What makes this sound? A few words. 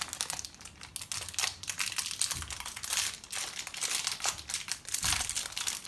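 plastic bag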